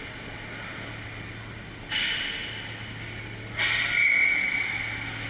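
Ice hockey rink ambience: a steady low hum, with two sudden bursts of noise from play on the ice, about two and three and a half seconds in, the second louder and fading over about a second.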